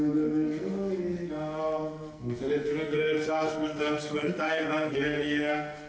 Botez, Largu
Botez=Baptism by the Rumanian Orthodox
Romania